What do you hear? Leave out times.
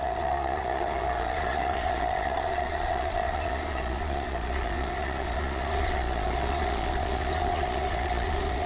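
Heavy truck diesel engine running loud and steady at low road speed on a hill.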